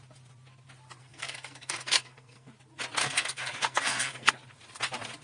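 Light clicks, knocks and rustling from handling the aluminum closet's sliding glass door panels as they are fitted and aligned, sparse at first and then a busier clatter from about two and a half seconds in, over a low steady hum.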